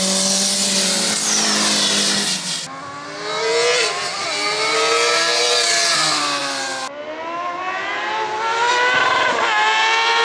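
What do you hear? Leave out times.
Drag-racing vehicles accelerating hard in several edited-together runs, their engines climbing in pitch and dropping back at each gear change, with abrupt cuts between runs.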